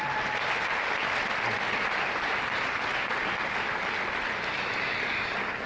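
An auditorium audience applauding: steady clapping from many hands that thins a little near the end.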